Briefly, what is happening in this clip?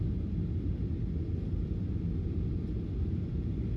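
Boeing 737-800 cabin noise during descent: a steady low rumble of the CFM56-7B engines and airflow, heard inside the cabin.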